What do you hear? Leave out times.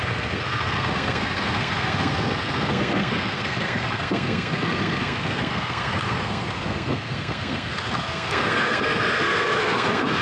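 Motorcycle engines running at low speed, among them the single-cylinder engine of a KTM 250 Adventure.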